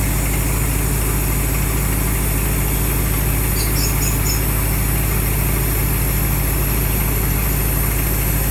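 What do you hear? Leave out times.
An engine running steadily at one speed, a low drone with a steady hiss over it, during TIG welding on steel pipe. A few faint, short high chirps come through now and then.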